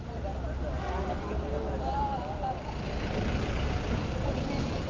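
Outdoor street ambience: a steady low rumble of road traffic with people's voices in the background.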